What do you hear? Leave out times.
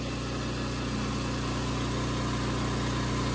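Small pull-start gasoline engine of a direct-drive pressure washer running steadily, set to full throttle, while the wand sprays water.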